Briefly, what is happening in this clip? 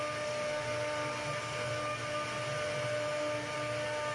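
CNC router spindle running steadily as its bit carves a pattern into a wooden door panel: a steady whine over the rasping noise of the bit cutting wood.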